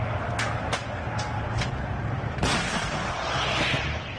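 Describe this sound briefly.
About six sharp, irregularly spaced gunshot reports.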